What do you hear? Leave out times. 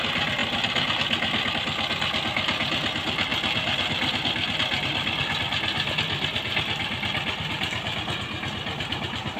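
Two-wheel power tiller's single-cylinder diesel engine running steadily with a rapid, even chugging as it pulls the tiller along.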